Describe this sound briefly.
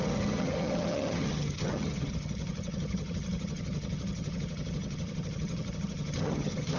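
Ducati Panigale V4 engine running through an Akrapovic full exhaust system with baffled end cans.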